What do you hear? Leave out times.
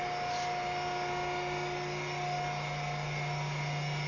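Heller 10-foot power shear running idle: its motor drive hums steadily, with several steady whining tones above the hum.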